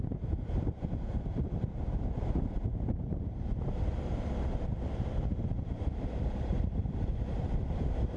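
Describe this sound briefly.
Motorcycle being ridden at road speed: a continuous rush of wind noise over the engine's steady drone.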